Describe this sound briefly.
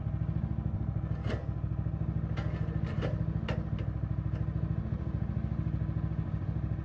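Portable sawmill's gasoline engine running steadily, with scattered sharp clicks and knocks over it.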